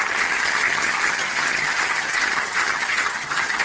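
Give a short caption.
A large audience applauding steadily.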